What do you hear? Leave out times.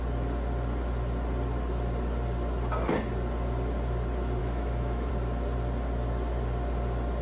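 Bandsaw mill's engine idling steadily, with a handful of sharp knocks.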